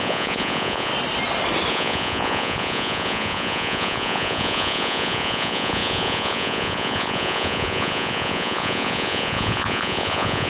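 Steady high-pitched insect chorus in forest, running without a break, with a few short sharp clicks, the loudest two near the end.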